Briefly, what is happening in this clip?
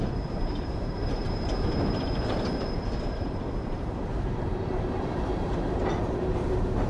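Loaded-length coal train of open-top hopper cars rolling past close by: a continuous rumble and clatter of steel wheels on rail.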